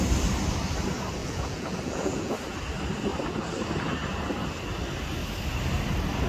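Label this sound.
jet airliner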